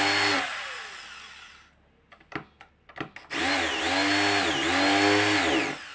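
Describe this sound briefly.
Rotary hammer in drill mode, no hammering, turning a 1/4-inch carbide masonry bit into hard porcelain tile kept wet with water.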